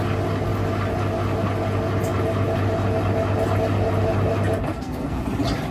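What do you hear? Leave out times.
Miele W5877 washing machine running.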